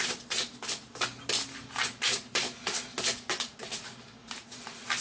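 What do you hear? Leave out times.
A deck of oracle cards shuffled by hand.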